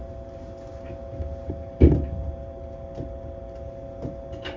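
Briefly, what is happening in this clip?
A Tokyo Monorail car standing still, its electrical equipment giving a steady hum of several fixed tones over a low rumble.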